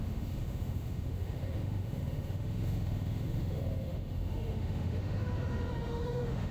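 A heavy vehicle engine running steadily at close range, a loud low rumble, most likely the fire engine's engine working at the scene.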